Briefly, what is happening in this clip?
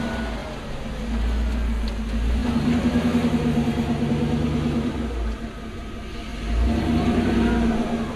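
Rock-crawling buggy engine revving in repeated short surges and dropping back toward idle, over a low rumble, as the buggy works over rock.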